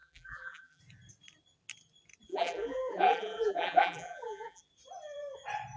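A dog barking, a quick run of barks about two seconds in and a shorter pair near the end, over faint crunching and clicking of a cat chewing a lizard.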